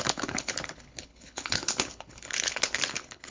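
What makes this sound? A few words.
plastic bag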